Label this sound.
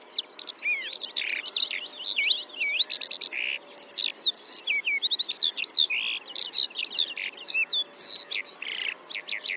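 birds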